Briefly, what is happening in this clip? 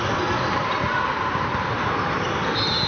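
Steady, reverberant gymnasium din during a basketball game: crowd and players' chatter blurred by the hall's echo, with court noise.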